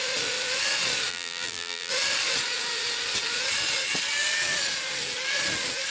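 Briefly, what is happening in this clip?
Handheld angle grinder with a flap disc grinding stainless steel tube joints, its motor whining steadily; the pitch dips and climbs back a few times.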